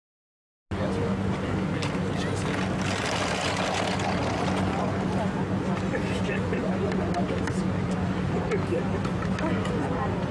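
Indistinct murmur of people talking outdoors over a steady low hum, with scattered small clicks; the sound cuts in about half a second in.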